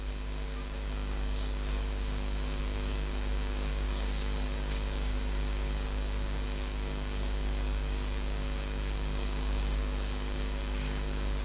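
Steady electrical mains hum, a low buzz with evenly spaced overtones, with a few faint ticks on top.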